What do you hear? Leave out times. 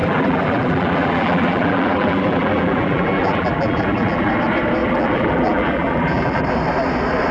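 Twin Rolls-Royce Trent engines of a Boeing 777 at climb power just after takeoff: a loud, steady jet noise with whining fan tones that glide down in pitch as the airliner passes.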